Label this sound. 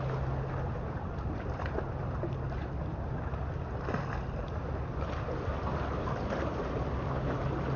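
wind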